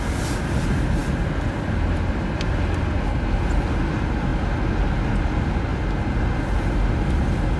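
Blizzard wind gusting around 70 mph and buffeting a car, heard from inside the cabin as a steady rushing noise with a deep low rumble.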